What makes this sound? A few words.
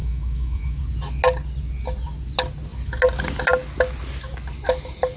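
animal bell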